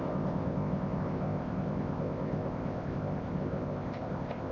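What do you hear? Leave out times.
Steady, even rushing noise of an electric fan running close to the microphone.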